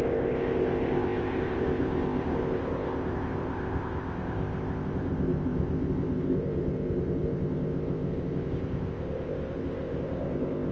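FPV racing drone in flight: a steady, low rushing of air and propeller noise that does not change much as it dives and banks.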